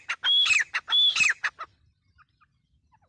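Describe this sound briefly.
Gray francolin calling.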